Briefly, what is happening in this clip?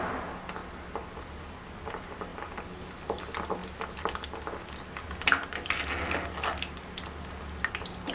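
Gulab jamun dough balls deep-frying in hot oil in an iron kadai: a low sizzle, with a spoon stirring the balls and knocking against the pan now and then.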